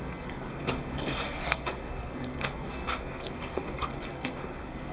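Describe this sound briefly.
A person chewing and crunching Pringles stacked potato crisps, a steady run of small crackling crunches.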